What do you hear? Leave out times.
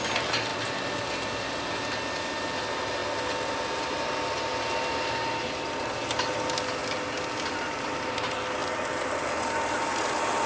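John Deere 24-row corn planter running through the field behind its tractor.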